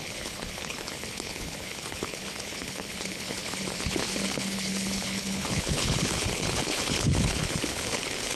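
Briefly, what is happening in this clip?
Rain falling on a surface: a steady hiss with scattered drop ticks.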